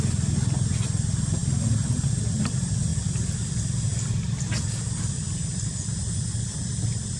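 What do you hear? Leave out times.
Steady outdoor background noise: a low rumble and a high hiss, with a few faint clicks.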